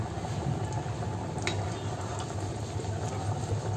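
Chhena jalebi deep-frying in medium-hot ghee in a steel kadhai: a steady sizzle and bubbling of the oil, with a single sharp click about one and a half seconds in.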